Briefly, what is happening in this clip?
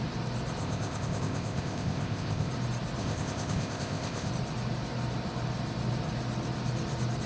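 Red wax crayon scribbling on paper in quick back-and-forth strokes, faint, over a steady low hum.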